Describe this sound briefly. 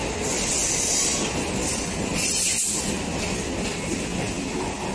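Chennai suburban electric multiple unit accelerating past at speed: loud wheel-on-rail track noise from the passing coaches, with clickety-clack over the rail joints.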